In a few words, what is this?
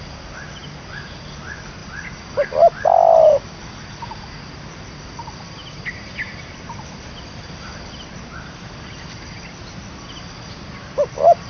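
dove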